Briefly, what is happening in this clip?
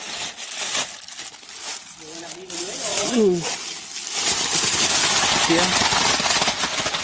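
Thin plastic carrier bag crinkling as it is handled.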